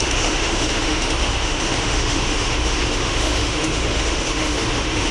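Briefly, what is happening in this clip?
Shrimp in a butter and evaporated-milk sauce simmering in a frying pan: a steady bubbling with small pops and crackles.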